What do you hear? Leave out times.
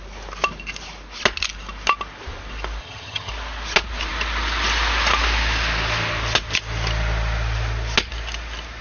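Hatchet splitting wood into kindling on a stump chopping block.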